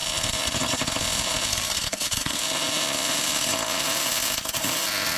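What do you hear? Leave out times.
Wire-feed welding arc crackling steadily on steel, laying one continuous bead.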